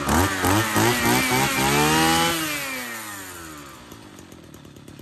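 Mitsubishi TL33 brush cutter's 33 cc two-stroke engine revving up and down several times, then its pitch falls away about two and a half seconds in and it settles to a steady idle, while its carburettor is being adjusted with a screwdriver.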